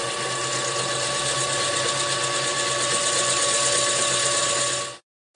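Benchtop drill press running steadily, its bit boring lengthwise into a cocobolo pen blank clamped in a drill press vise. It stops abruptly near the end.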